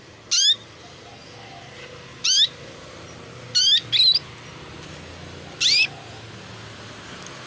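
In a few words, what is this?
canary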